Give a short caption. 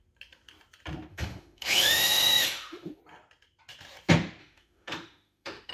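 Handheld electric drill spinning a cone-shaped chamfer cutter against the bore edge of a steel 283 Chevy connecting rod, breaking the edge.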